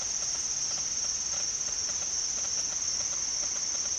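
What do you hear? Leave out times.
Steady chorus of insects such as crickets, a constant high-pitched drone.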